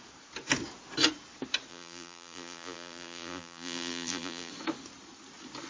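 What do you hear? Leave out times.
Sleeved cables being handled and their plastic connectors pushed back onto a server motherboard: several light clicks with soft rubbing in between.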